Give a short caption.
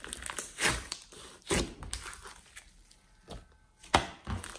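Hands stretching, folding and squeezing a large lump of glossy slime mixed with clay and glitter, giving dense runs of small sticky crackles and pops.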